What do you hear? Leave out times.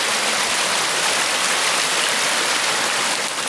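Steady, even rushing noise of water.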